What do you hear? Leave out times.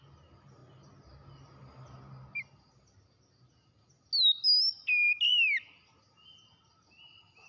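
Oriental magpie-robin singing.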